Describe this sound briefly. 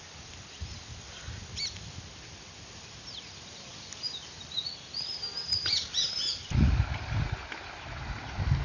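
Birds chirping and calling.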